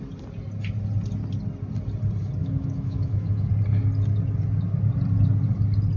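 Aquarium power filter running: water trickling and dripping back into the tank over a low steady hum, which grows louder about a second in.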